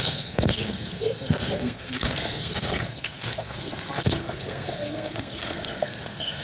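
Hand-eating sounds: scattered clicks and smacks as rice is mixed by hand on a steel plate and eaten, with chickens and small birds calling faintly in the background.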